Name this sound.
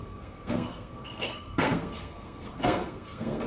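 handling noise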